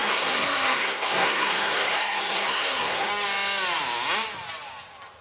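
Two two-stroke chainsaws, one a Stihl, just started from cold and running at full throttle as they cut into squared timbers; the engine pitch sags as the chains bite and climbs again several times. Both die down near the end.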